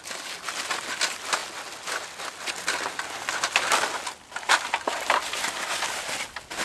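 Bubble-wrap and plastic packaging crinkling and rustling in irregular bursts as a titanium tent stove is unwrapped and lifted out of its padded carry bag.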